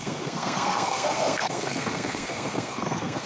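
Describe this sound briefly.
Wood lathe running with sandpaper pressed against the spinning wooden cup.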